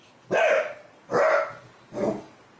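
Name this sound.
dog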